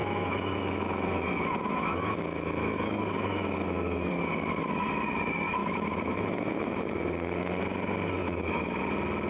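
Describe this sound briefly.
Motorcycle engine running while riding, its note dropping and rising as the bike slows for bends and speeds up again.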